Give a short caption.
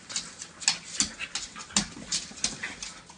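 Two border collies, an adult and a young puppy, play fighting: quick irregular scuffling clicks and snaps mixed with short dog whimpers and noises.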